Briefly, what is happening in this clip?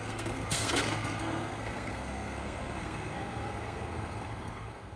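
Ginove Rotopac side-loader garbage truck's diesel engine running.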